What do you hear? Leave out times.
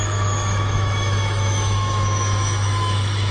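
Aérospatiale SA 342 Gazelle helicopter running as it sets down and sits on the apron: a steady turbine whine and rotor noise with high steady tones.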